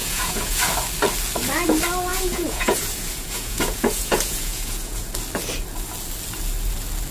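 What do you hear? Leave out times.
Wheat flour frying in oil with onions in a pan, stirred continuously: a spatula scraping and tapping against the pan over a steady sizzle.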